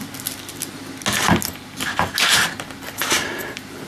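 Fishing reels being handled and set down by hand on a table: a few short knocks and rustles, the sharpest a click about one and a half seconds in.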